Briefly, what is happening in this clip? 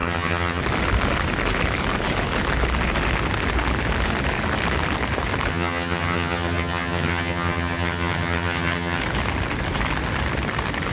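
Steady rain falling on a paved street, an even hiss and patter, with a low rumble coming and going.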